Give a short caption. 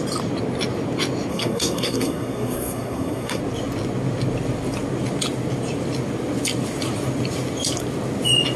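A person eating close to the microphone: chewing rice and braised chicken, with scattered sharp clicks from the mouth and from a metal spoon against the plate, over a steady low hum.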